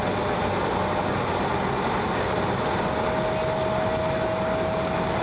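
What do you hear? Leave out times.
Steady cabin noise inside an Embraer 175 airliner descending on approach: a constant rush of airflow and jet engine rumble.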